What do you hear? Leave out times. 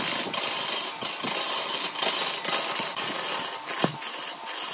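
Wood lathe running while a turning tool cuts a spinning blank of bamboo chopsticks and epoxy resin: a continuous scraping, shaving noise.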